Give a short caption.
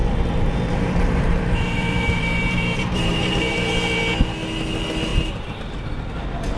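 Engine and road noise of a moving vehicle in traffic.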